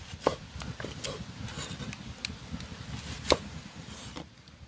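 Knife chopping food in a few sparse strokes, the two loudest knocks about three seconds apart, with lighter taps between.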